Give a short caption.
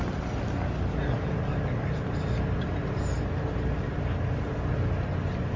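Steady low rumble of wind buffeting the camping tent and the microphone, with a few faint ticks.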